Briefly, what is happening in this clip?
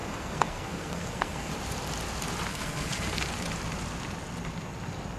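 A car driving slowly through a parking lot and pulling into a space: a steady low engine-and-tyre rumble with scattered faint clicks and crackles.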